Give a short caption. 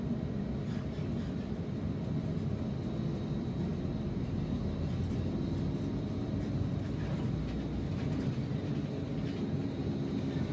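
Inside a moving city bus: the engine runs under steady loud road rumble.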